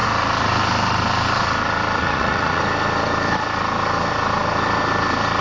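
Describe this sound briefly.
2004 Carlton SP4012 stump grinder's engine running steadily, its cutter wheel down in the ground-up stump hole.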